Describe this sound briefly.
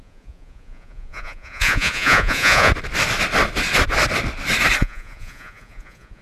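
Sand scraping and knocking against a dog-mounted GoPro camera housing, close to the microphone.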